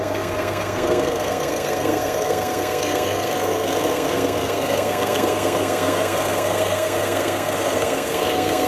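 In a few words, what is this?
drill press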